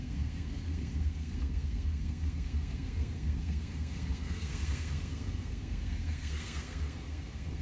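Car engine and road rumble heard inside the cabin while driving slowly through floodwater, with two brief swishes of splashing water about four and a half and six and a half seconds in.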